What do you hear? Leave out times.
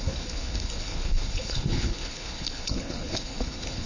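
Muffled underwater noise picked up by a camera held below the surface, with soft swells.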